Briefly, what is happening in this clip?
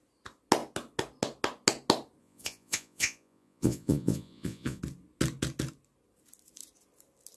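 Plastic lollipop wrappers crinkled and torn open by hand: bursts of sharp crackling with quiet gaps between them.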